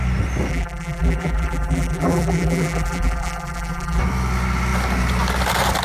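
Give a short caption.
Skid steer engine running steadily as its grapple pushes on an old timber barn frame.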